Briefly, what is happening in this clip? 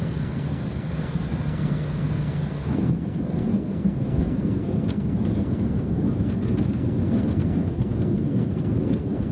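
Light aircraft engine running at low power on short final.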